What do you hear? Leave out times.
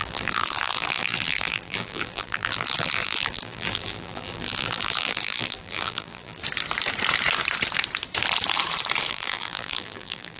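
Clear slime packed with cookie-shaped charms being squeezed, pressed and stretched by hand.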